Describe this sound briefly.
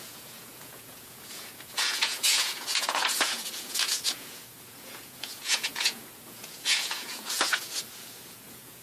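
Paper pages of a stapled printed picture book being turned by hand, rustling and crackling in several short bursts.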